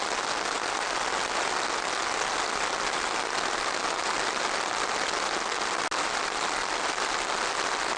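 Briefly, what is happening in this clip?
Steady rain falling: a constant, even hiss that holds the same level throughout.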